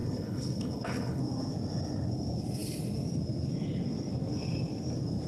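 Crickets chirping steadily in a high, thin, continuous trill, with one sharp click about a second in.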